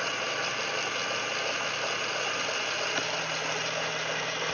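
Two small DC gear motors turning the wheels, switched through a transistor by a micro:bit, whirring steadily. A lower steady hum joins about three seconds in as the motor speed is stepped up.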